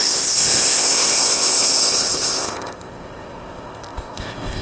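Pflueger President spinning reel's drag buzzing steadily as a hooked steelhead runs and pulls line off the spool, stopping a little under three seconds in. A few separate clicks follow, and a short burst of drag comes again near the end.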